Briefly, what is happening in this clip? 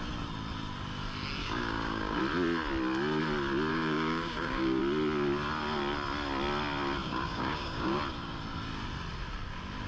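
2021 Yamaha YZ250F's four-stroke single-cylinder engine being ridden hard, its pitch climbing and dropping over and over as the throttle is opened and closed through the gears.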